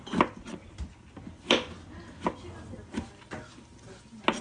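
Kitchen knife slicing peeled Italian gourd into sticks, the blade knocking on a white cutting board in about six irregularly spaced strokes.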